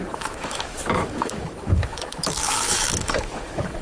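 Fishing rod and reel being handled: irregular mechanical clicks and knocks, with a short rushing noise a little past halfway.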